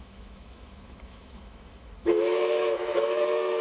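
Steam locomotive 5910's whistle sounds sharply about two seconds in, a loud chord of several steady notes with a hiss over them, cutting in over a low rumble and then held.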